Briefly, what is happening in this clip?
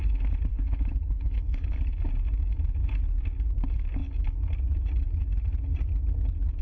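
Steady wind buffeting the microphone of a camera on a moving bicycle, heavy and low.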